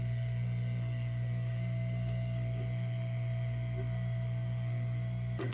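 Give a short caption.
Hot air rework station running while it warms up: a steady low hum with faint steady high tones.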